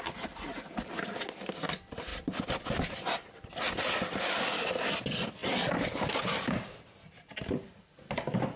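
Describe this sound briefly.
Cardboard and plastic packaging handled while unboxing a spiral fluorescent bulb.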